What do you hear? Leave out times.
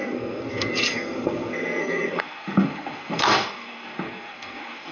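A kitchen appliance hums steadily, with a thin high whine coming and going.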